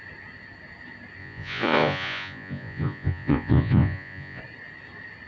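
A brief swish of flour being dusted over a countertop, followed by a few light knocks on the counter, the sharpest about three and a half seconds in.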